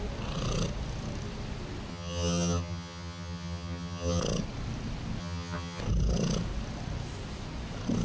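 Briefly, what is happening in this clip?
Tabby-and-white domestic cat purring as it is stroked and drifts toward sleep.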